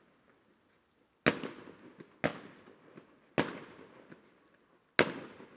Sound effects > Other
Suburban Fireworks
Fireworks being set off in a suburban location. This is not part of an organised display. Recorded with Zoom F3 and Uši Pro mics.